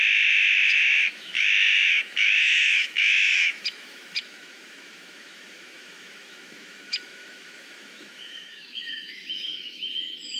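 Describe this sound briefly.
Spotted nutcracker giving harsh, rasping calls.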